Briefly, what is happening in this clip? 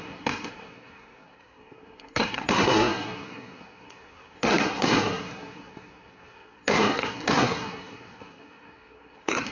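A 25-shot, 1.2-inch-calibre fireworks cake (Russkaya Pirotekhnika RS8180) firing in sequence.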